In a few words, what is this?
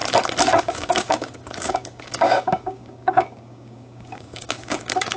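plastic mailer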